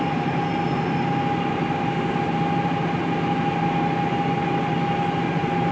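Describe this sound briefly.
Volvo B7TL double-decker bus idling with its three-speed Voith automatic gearbox, heard from inside the lower deck: a steady, noisy engine idle with a constant high whine over a low hum.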